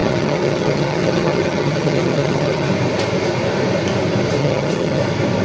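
Steady mechanical hum and whir of household appliances running in the background, with a few faint clicks.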